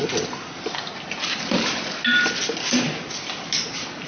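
Dogs taking meat scraps on a tile kitchen floor: a few scattered light clicks and taps, with a brief high squeak about two seconds in.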